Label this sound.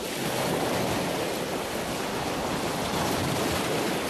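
ocean waves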